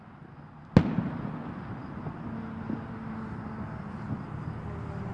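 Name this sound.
firework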